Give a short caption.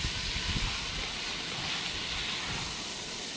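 Onion, capsicum and fish in curry paste sizzling in a pot on a portable gas camp stove: a steady frying hiss, with short knocks as a spatula stirs the pot now and then.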